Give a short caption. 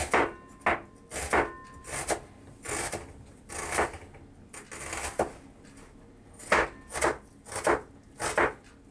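Kitchen knife chopping an onion on a wooden cutting board.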